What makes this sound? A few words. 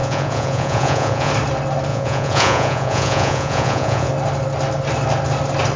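shake table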